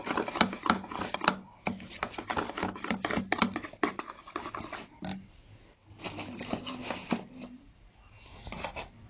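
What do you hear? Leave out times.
Metal spoon stirring a yogurt marinade in a plastic bowl.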